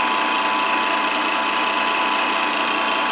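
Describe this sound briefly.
8mm film projector running steadily, its mechanism making a rapid, even mechanical whirr with a steady whine.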